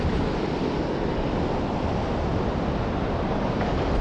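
Wind buffeting the microphone over the wash of sea swell against rocks: a steady rushing noise with a low rumble.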